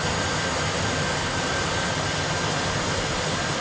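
Steady cockpit noise of an Airbus A320 full flight simulator on approach: an unchanging rush of simulated engine and airflow noise with a faint steady high tone.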